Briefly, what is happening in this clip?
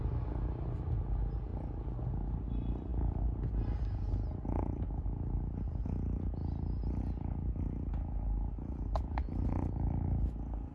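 Domestic cat purring close by, a steady low rumble, with a few faint clicks mixed in.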